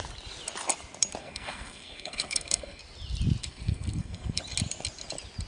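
Dehydrated shredded hash browns pouring out of a paper carton into a pan of water, heard as many scattered light ticks and rustles from the dry shreds, with a few low dull bumps from the carton and pan being handled about halfway through.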